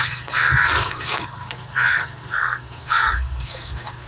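A crow cawing in the open: a harsher call at the start, then three short caws evenly spaced about half a second apart.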